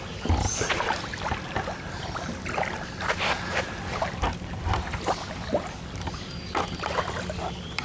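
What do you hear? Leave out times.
Small lake waves lapping and splashing irregularly against the shore, over a faint steady low hum.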